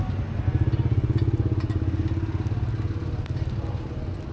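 A motorbike engine running close by. It grows louder just under a second in, then fades away as the bike passes.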